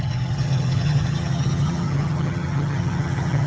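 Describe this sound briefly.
Jeep engine running at low revs as the jeep drives slowly up a dirt track toward the microphone, a steady low rumble growing gradually louder.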